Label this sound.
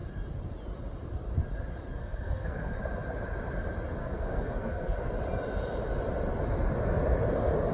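jet engine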